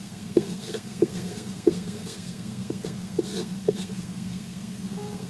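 A pen writing on paper, faint: short scratchy strokes and about six small taps as numbers and minus signs are jotted down.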